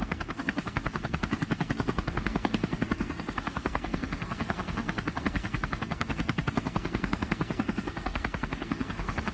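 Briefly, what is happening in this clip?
Helicopter rotor chop.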